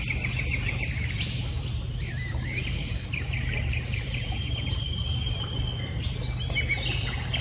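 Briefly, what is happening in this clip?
Several songbirds singing and chirping, with short trills and phrases overlapping throughout, over a steady low background rumble.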